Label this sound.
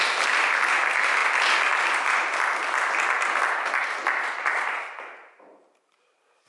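audience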